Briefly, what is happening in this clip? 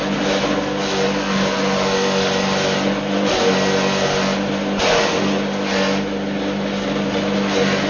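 A motor running at one steady speed with a constant hum, with uneven rushes of noise over it.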